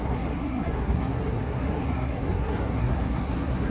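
A vehicle engine idling steadily, a low even rumble.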